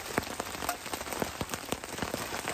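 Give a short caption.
Steady rain pattering on a tarp shelter and the ground around it, a dense patter of individual drops.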